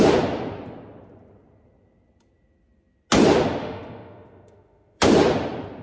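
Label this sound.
rifle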